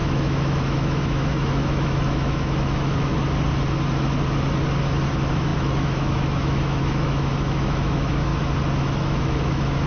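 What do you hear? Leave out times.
Helicopter in flight: a loud, steady drone with a strong low hum over a broad rushing noise, unchanging throughout.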